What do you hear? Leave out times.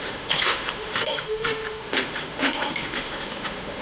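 A person eating fresh cucumber salad: crisp bites and chewing, with a metal fork clinking and scraping on a china plate.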